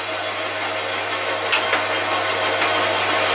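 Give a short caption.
Band saw running with its blade cutting through timber, the cheeks and shoulders of a bridle-joint tenon: a steady motor hum under the hiss of the cut, which swells and eases several times as cuts start and finish.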